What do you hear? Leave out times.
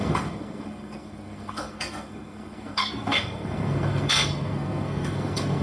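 Indesit IDC8T3 condenser tumble dryer running, its drum turning with a steady low hum while the load knocks and clicks inside.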